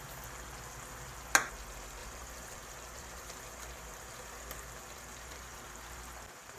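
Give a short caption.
Pork simmering in a pineapple-juice and soy-sauce sauce in a wok: a steady, faint sizzle and bubbling.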